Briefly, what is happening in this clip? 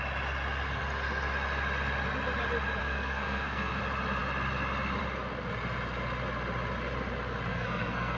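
Tractor diesel engine working under load as it pulls a mounted plough through the soil.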